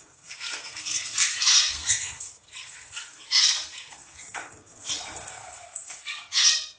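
Budgerigars chirping and chattering in quick, high-pitched bursts, with louder calls about one, three and six seconds in.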